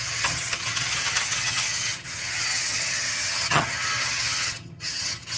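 Lego Technic RC car's Power Functions drive motor and gear train whirring steadily as the car drives in low gear, then stopping about four and a half seconds in.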